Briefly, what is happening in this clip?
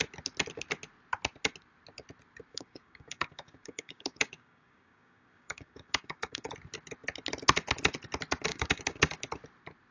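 Typing on a computer keyboard.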